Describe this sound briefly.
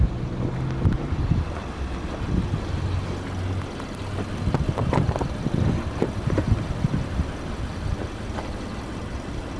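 Subaru Forester 2.0X's 2.0-litre flat-four boxer engine running.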